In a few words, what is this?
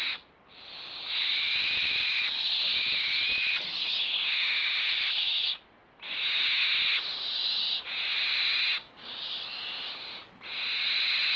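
barn owl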